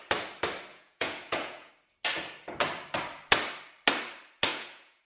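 About a dozen sharp knocks, often in quick pairs, as plasterboard is tapped back with a straightedge to bed it into its dot-and-dab adhesive and bring the wall level. Each knock dies away quickly, and the tapping stops near the end.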